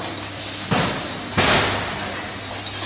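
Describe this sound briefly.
Three-side-sealing sachet packing machine running: a steady low hum with light clicking from its sealing and cutting mechanism.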